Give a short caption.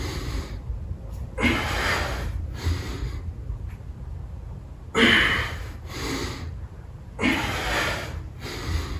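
A man's heavy breathing while working a kettlebell.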